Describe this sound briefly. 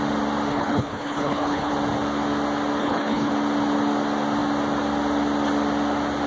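Steady fan-like whir with a constant low hum under it.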